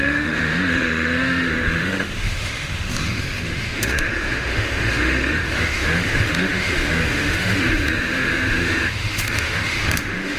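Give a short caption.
Dirt bike engine racing over rough ground, heard up close from the rider's helmet, its revs repeatedly climbing and dropping as the throttle opens and rolls off and the gears change, over a steady hiss.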